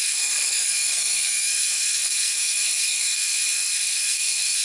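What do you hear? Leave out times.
Homemade scroll saw running with a steady high-pitched motor whine as it cuts a wooden board.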